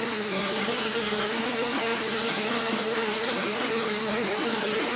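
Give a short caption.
TIG welding arc on 304 stainless steel exhaust pipe, filler rod fed in at the flange joint: a steady hiss with a constant hum.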